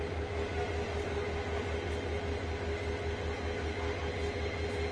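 Train running: a steady rumble with a held tone and an even, repeating low throb.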